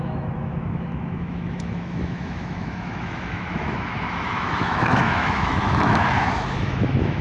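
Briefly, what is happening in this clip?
Norfolk Southern freight locomotive's multi-chime horn sounding for a grade crossing.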